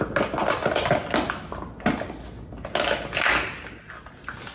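Small plastic bottle of glue being squeezed out by hand: irregular crinkling clicks and short crackly bursts, the loudest about three and a half seconds in.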